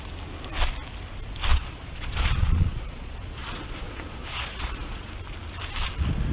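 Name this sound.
footsteps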